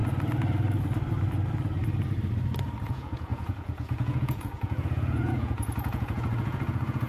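Motorcycle engine running as the bike is ridden, a fast pulsing rumble. It eases off about halfway through and picks up again after, with a couple of sharp knocks in between.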